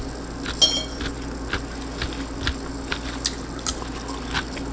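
Metal fork clinking and tapping against a dinner plate as food is picked up, a scatter of light clicks with one ringing clink about a second in.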